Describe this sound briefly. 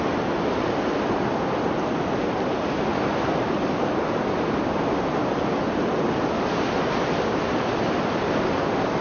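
Blizzard wind blowing as a steady, dense rush.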